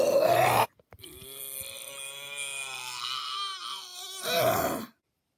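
A person's exaggerated vocal imitation of vomiting: a harsh retch about a second long, then a long groaning, gagging moan that ends in another loud retch.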